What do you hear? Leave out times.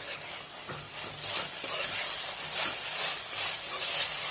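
Veg Manchurian balls sizzling in a thickening soy-chilli sauce in a nonstick wok, with a spatula stirring and scraping through them in frequent clicks.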